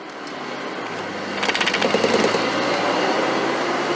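Ford Ranger's swapped-in 2.5-litre four-cylinder engine, heard from inside the cab, idling and then pulling away from a stop under light throttle. A quick run of rattly pulses comes midway for about a second.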